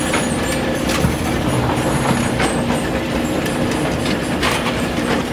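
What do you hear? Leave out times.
Roller coaster lift hill in operation as the car is hauled up: a steady mechanical clatter of the lift chain and ratchet, with a held hum and a few sharp clicks.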